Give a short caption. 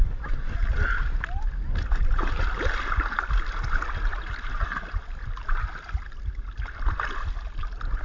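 Muddy water sloshing and gurgling as a person crawls through a mud pit, heard from a camera strapped to the crawler's chest, with dense low thumps and rubbing of the body against the camera.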